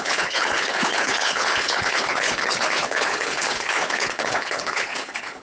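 Audience applauding: many people clapping densely, stopping fairly suddenly near the end.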